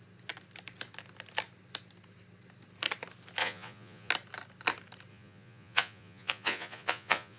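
Plastic markers clicking and clacking as they are handled and set down one at a time. The sharp, irregular clicks start about half a second in, over a steady low hum.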